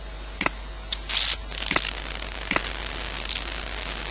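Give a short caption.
Computer mouse button clicking: four sharp single clicks, unevenly spaced, with a brief soft rustle between the first two.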